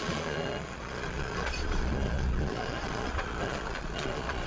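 Jeep Wrangler Rubicon's 4.0-litre inline-six running at a low crawl as the Jeep creeps over slickrock. The low rumble swells about two seconds in, with a few light clicks.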